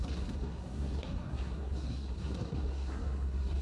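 A dog's low, steady rumbling breath as its head is rubbed, with a couple of faint clicks.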